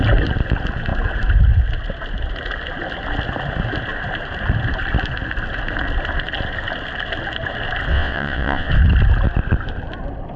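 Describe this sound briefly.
Muffled underwater noise from a camera beneath the surface: a steady wash of water sound with some gurgling.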